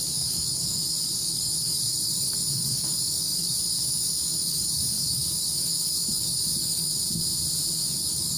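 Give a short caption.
Steady chorus of crickets and other night insects, singing in several high-pitched bands at once, with a few faint knocks standing out briefly.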